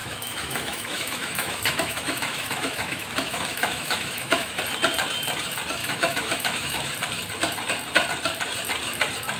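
Wire whisk beating ghee, sugar and curd in a steel bowl, its wires clicking and scraping against the metal in quick, irregular strokes, several a second.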